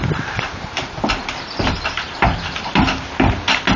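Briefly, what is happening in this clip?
Horses' hooves stepping on a horse trailer floor.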